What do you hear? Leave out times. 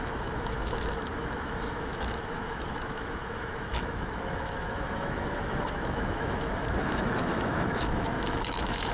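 Electric bike riding along a paved path, heard from a camera mounted on the bike: a steady rushing of wind and tyre noise.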